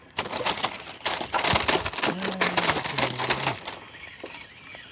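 Shimano Siena 4000 spinning reel being cranked: a rapid, irregular run of clicks lasting about three seconds, stopping near the end, with a low hum that steps down in pitch partway through.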